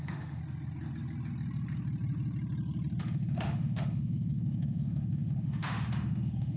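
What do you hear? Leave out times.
Demolition derby car's engine running steadily while the car is driven down steel ramps off a trailer.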